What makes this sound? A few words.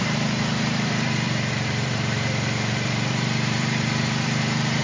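grinding mill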